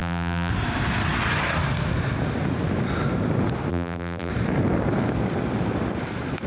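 Wind buffeting the microphone as it moves along a road, a steady rumble, with a brighter rushing swell about one and a half seconds in.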